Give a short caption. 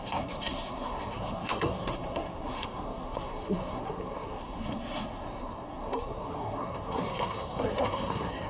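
Coins going into a metro ticket vending machine, a few sharp clicks, over the steady hum of an underground station.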